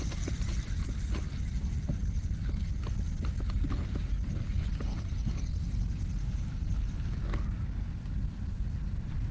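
Wind buffeting a handheld camera's microphone, a steady low rumble, with scattered small clicks from the fishing rod being handled.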